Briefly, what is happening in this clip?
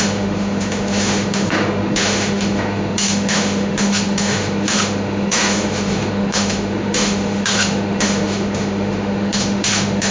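Steel spatulas striking and scraping a frozen stainless-steel ice-cream roll plate as ice cream mix is chopped and worked while it freezes. For most of the time there are separate taps and clicks over a steady low hum.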